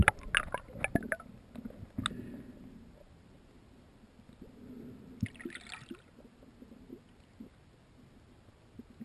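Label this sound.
water splash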